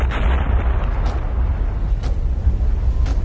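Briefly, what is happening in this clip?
Explosive volcanic eruption rumbling heavily and continuously.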